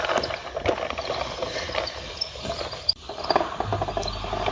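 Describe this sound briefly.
Plastic Schleich toy pickup truck and horse float being rolled along a hard floor: an uneven rolling scrape with scattered small clicks and rattles from the plastic wheels and hitch.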